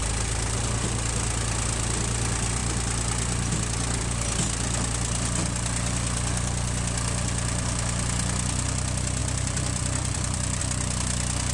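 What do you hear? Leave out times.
An old farm tractor's engine running steadily as the tractor drives along, heard close up from the seat.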